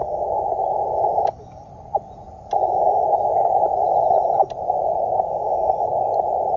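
Amateur radio transceiver's speaker giving a steady, muffled hiss of shortwave static, with no station coming through. The hiss cuts out for about a second around one and a half seconds in, and a few small clicks sound over it.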